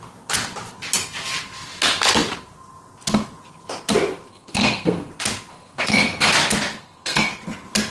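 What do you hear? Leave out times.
Freshly restored Joseon sickle being tested for sharpness: a quick swish of the blade through a sheet of paper.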